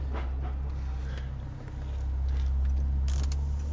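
A 2000 Ford Taurus's 3.0-litre 24-valve DOHC V6 idling, heard from inside the cabin as a steady low hum that dips briefly about halfway through. A short hiss comes near the end.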